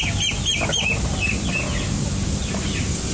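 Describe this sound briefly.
Chickens calling.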